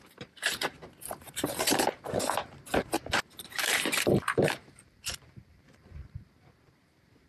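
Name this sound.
plastic bag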